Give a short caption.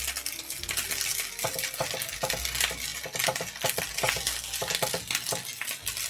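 A metal spoon scraping and clinking against a hot frying pan as bibimbap is stirred together, many quick clicks over a steady sizzle from the hot pan.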